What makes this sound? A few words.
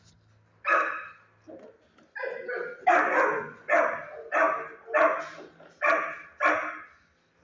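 dog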